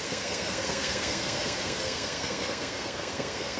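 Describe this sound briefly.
Freight train cars rolling past close by, a steady loud noise of wheels on rail.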